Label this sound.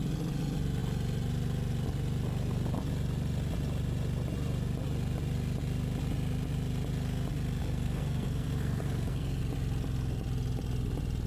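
motorcycle engine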